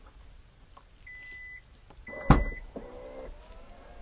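Hyundai Tucson plug-in hybrid's power liftgate opening: two short warning beeps, a sharp latch click, the loudest sound, then the steady hum of the liftgate motor, rising slightly in pitch as the gate lifts.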